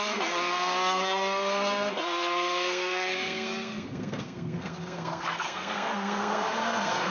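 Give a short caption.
Several rally cars in turn, among them a Citroën DS3 and a Škoda Fabia R5, engines revving hard and rising and falling in pitch through gear changes as they brake, corner and accelerate past, with tyre squeal at times.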